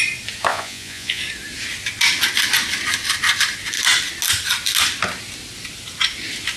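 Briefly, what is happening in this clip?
Vegetable peeler scraping the skin off a raw butternut squash, quiet short strokes that come in irregular runs with brief pauses between.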